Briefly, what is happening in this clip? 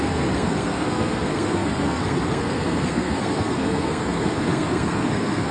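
A fast mountain river rushing over rocks: a steady, unbroken noise of white water.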